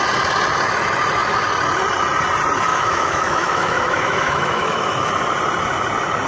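Motor and gears of a handmade RC truck running steadily, a constant whir.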